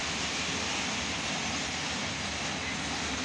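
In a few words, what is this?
freight train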